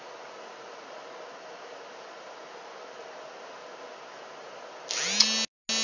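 Electric fan running steadily in the room, a quiet even hum with a faint steady tone. Near the end a brief vocal sound comes in, followed by a split second of total silence.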